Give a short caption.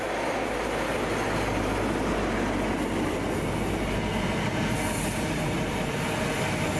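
A Class 43 HST (InterCity 125) passing at slow speed into a station: the diesel power cars run steadily over continuous wheel-on-rail noise.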